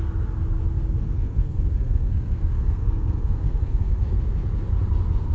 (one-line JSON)
{"title": "Kerpen-Buir, Deutschland - walk on A4 motorway", "date": "2013-08-27 20:20:00", "description": "short walk on the new A4 motorway, which will be shifted south soon because of the extension of the Hambach lignite opencast mine. a heavy duty train is passing nearby, behind an earth wall. the coal train line seems already functional.\n(Sony PCM D50, DPA4060)", "latitude": "50.87", "longitude": "6.59", "altitude": "98", "timezone": "Europe/Berlin"}